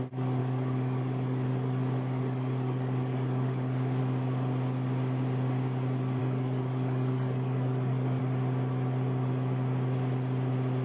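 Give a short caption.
Cabin drone of a Cessna Conquest twin turboprop in cruise.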